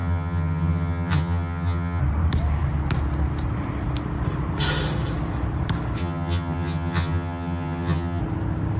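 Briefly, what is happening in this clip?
Basketball bouncing on a concrete court.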